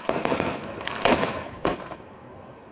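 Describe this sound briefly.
Fireworks rockets going off.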